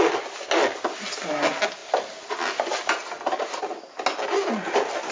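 Plastic clicks, taps and knocks of a Ram truck tow-mirror housing being handled and worked back together by hand, in an irregular scatter of short sharp clatters.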